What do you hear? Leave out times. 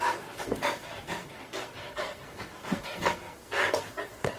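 A dog sniffing and snuffling into a comforter in quick runs of short sniffs, with the bedding rustling.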